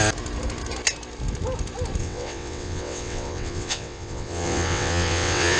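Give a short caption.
Small gas engine of a one-man earth auger running at speed as the bit bores into dry, hard ground.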